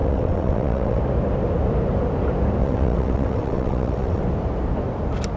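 Steady wind-like rushing noise with a hum around its middle, and a quick run of sharp clicks near the end.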